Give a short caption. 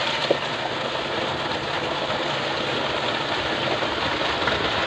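Water gushing steadily from a tubewell's outlet pipe into a concrete tank, a continuous rushing splash.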